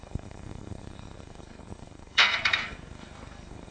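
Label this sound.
metal rod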